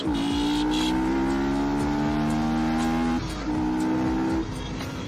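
Yamaha R15's single-cylinder engine, fitted with a loud exhaust, accelerating through the gears. The note climbs during each pull and drops at gear changes about half a second and about three and a half seconds in, then the throttle eases about four and a half seconds in.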